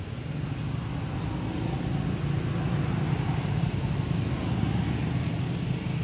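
Low rumble of a passing motor vehicle, swelling over a few seconds and easing off slightly near the end.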